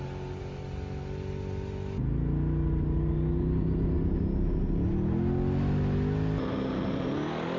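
Street race car's engine at full throttle, its pitch climbing as the car accelerates hard. The sound jumps abruptly about two seconds in and again about six and a half seconds in, as separate clips are cut together.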